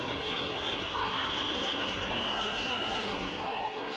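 Outdoor airport ambience: a steady low rumble with a high engine whine that slowly falls in pitch.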